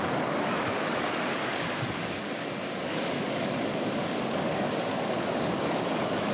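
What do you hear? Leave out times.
Ocean surf washing on a sandy beach.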